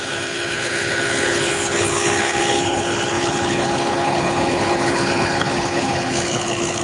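Table saw with a dado blade stack running, cutting notches across three 2x2 pine pieces pushed through in a jig. Steady motor and blade hum with a hiss of cutting that swells a second or two in; one tone sags slightly in pitch near the end.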